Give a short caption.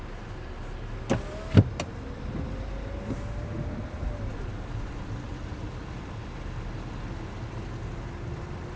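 Car driving on wet, slushy streets, heard from inside the cabin: a steady low road rumble with an engine note that rises as the car pulls away, drops.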